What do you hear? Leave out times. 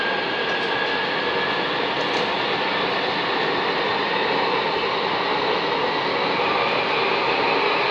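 A Bucharest M5 metro train pulling out of a station and speeding up into the tunnel.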